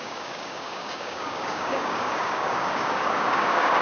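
Steady rushing outdoor ambience, water-like at first. It grows louder through the second half as city street traffic noise builds.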